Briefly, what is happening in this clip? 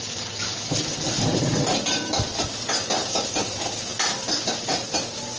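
Green chillies frying in a metal kadai, sizzling, while a spoon stirs them and clinks against the pan.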